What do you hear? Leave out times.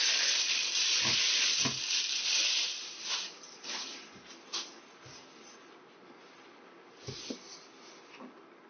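Thin clear plastic bag crinkling loudly as it is pulled off a plastic essential oil diffuser.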